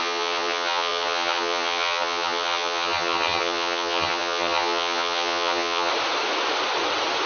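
Waterfall pouring down a cliff into a snow-banked pool, a steady, unbroken rush of falling water.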